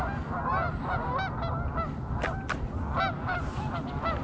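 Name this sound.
goose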